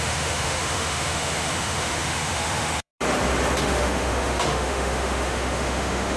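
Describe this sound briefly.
Band sawmill's blade cutting through a large jackfruit log.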